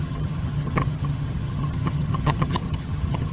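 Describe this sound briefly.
Footsteps of people walking on an asphalt path: a quick, uneven run of shoe taps and scuffs over a steady low rumble.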